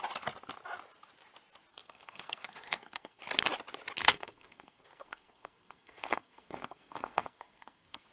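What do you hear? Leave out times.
A cardboard toy box being wrestled open by hand: irregular rustling, scraping and crinkling of card and packaging, with sharp clicks and a few louder bursts of tearing.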